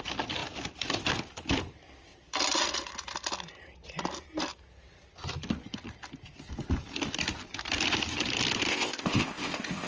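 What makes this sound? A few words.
cat kibble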